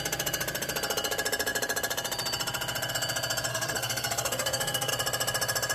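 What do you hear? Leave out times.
Comec ACF200 head-surfacing machine running with a steady hum.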